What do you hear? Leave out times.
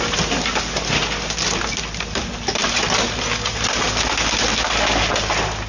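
Wooden outbuilding frame cracking and splintering as an excavator pushes it over.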